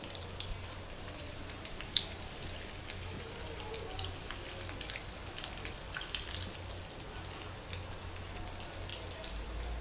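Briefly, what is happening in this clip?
Hot oil in a wok sizzling, with irregular crackles and pops, as gram-flour-batter-coated potato and pigeon-pea vadas deep-fry.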